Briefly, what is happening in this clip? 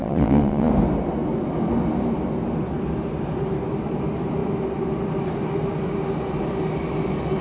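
Cabin noise of a Bombardier C951 Downtown Line metro train running through a tunnel: a steady rumble of wheels and running gear.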